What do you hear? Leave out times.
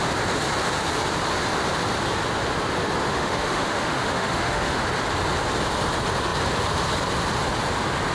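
Ocean surf washing steadily, with some wind noise on the microphone.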